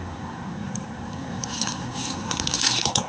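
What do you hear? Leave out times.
Typing on a laptop keyboard.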